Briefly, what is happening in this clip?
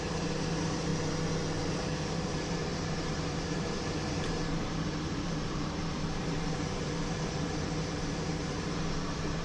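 Turboprop engine of a Merlin IIIB, a Garrett TPE331 turning a five-blade MT propeller, running steadily, heard from inside the cockpit: a constant drone with a steady hum and whine over an even rush of noise.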